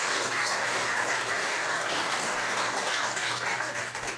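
Audience applauding steadily, starting to die down near the end.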